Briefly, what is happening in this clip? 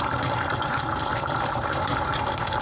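Chicken stewing in coconut milk, simmering in an uncovered stainless-steel pot: a steady bubbling with a few sharp pops.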